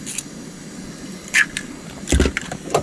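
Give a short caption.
Intermittent clinks and knocks of small hard objects being handled.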